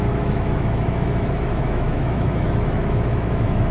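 Steady low hum and rumble inside an MTR Tsuen Wan Line M-Train car with its doors shut. It holds an even pitch and never rises or falls.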